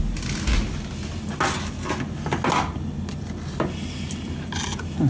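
Table knife scraping and clinking against a metal baking pan while cutting out pieces of cake: a few separate clicks and scrapes, the loudest a little before the middle, and a short scrape about five seconds in.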